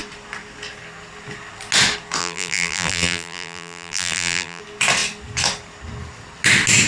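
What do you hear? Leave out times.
Plastic toy train cars and track cracking and crunching under stiletto heels.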